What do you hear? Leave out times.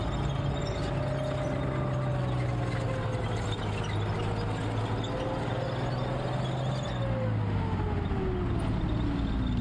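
Heavy military vehicle running.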